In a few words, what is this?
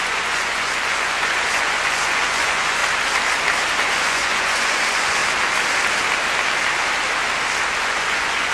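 audience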